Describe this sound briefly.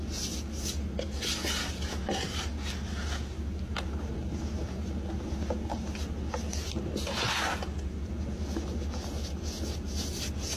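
Hands crushing and rubbing soft, powdery dyed baking soda in a glass dish: quiet scratchy crumbling and sifting, with several louder crunches and a few sharp crackles along the way.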